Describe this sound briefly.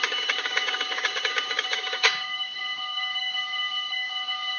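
Electric warning bells of a Dutch automatic half-barrier level crossing ringing with rapid, even strokes while the barriers lower.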